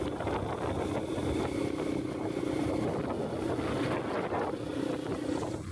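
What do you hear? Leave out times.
Small motorcycle engine running at a steady cruising pace on a rough dirt track, with wind buffeting the microphone.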